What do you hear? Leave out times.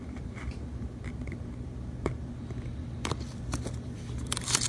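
PDLC smart film crinkling and crackling as a razor blade is worked between its layers to prise them apart: scattered faint ticks.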